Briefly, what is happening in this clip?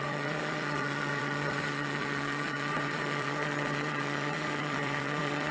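Electric countertop blender running steadily, grinding a salsa of roasted tomatoes, tomatillos, dried chiles and garlic.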